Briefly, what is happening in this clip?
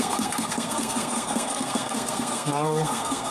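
Milkbot mini milk vending machine running as it dispenses milk into a plastic bottle: a steady mechanical whine with a fast, even chatter from its pump.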